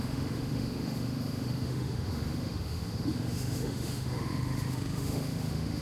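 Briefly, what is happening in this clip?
Insects droning steadily at one high pitch, with a low steady hum underneath.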